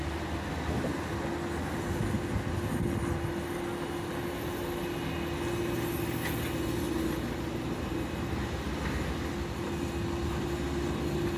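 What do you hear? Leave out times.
Diesel engines of a single-drum roller compactor and a crawler excavator running steadily: a low rumble with a constant hum.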